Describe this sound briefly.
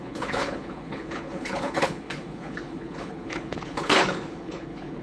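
Scattered knocks, clicks and clunks of kitchen things being handled at a sink by a dish rack.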